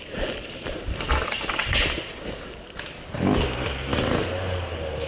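Footsteps and boots shuffling over dry leaves and twigs on a forest slope, with scattered crackles and one sharper snap about two seconds in. A faint steady low hum comes in past the middle.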